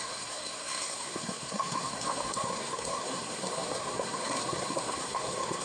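A few faint, separate clicks from the control dial of an underwater camera housing being turned to change the shutter speed, over a low steady hiss with a thin faint whine.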